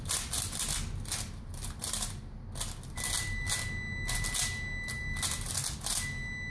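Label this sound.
Rubik's cube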